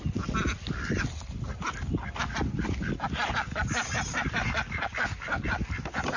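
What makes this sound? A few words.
duck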